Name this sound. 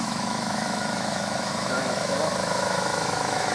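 motor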